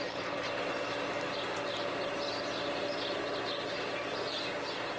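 Freight train of silo wagons rolling away over the rails: a steady noise of wheels on track with faint steady tones, getting slightly quieter, while birds chirp over it.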